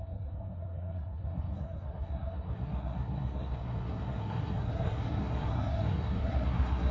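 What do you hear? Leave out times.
WDG4 diesel-electric locomotive (EMD 16-cylinder two-stroke diesel) running under load as it approaches, its engine rumble and wheel noise growing steadily louder.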